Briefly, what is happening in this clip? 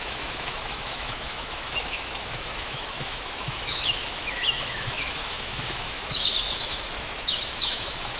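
Small birds chirping and calling on and off over a steady hiss, with a few faint clicks.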